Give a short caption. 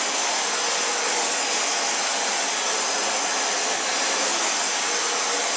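Dyson DC40 Animal ball upright vacuum cleaner running steadily while it is pushed back and forth over a laminate floor.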